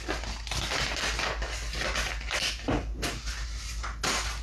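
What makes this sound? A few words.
nail wipe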